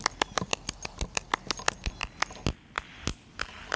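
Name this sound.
camera handling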